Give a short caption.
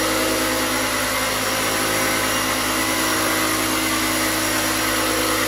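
Ryobi ONE+ cordless fogger running steadily as it sprays a fine mist of disinfectant. The motor noise is constant.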